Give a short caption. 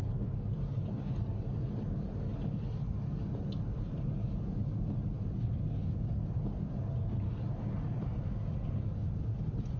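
Car driving on a snow-covered road, heard from inside the cabin.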